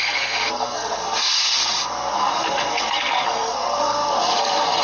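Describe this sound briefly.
Model steam locomotive (MTH Chapelon Pacific) running slowly: the steady whir of its electric motor, gearing and wheels on the track, with loud steam hiss from its onboard sound system.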